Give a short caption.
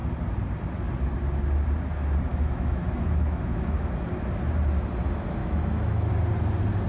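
Road traffic with city buses and cars passing.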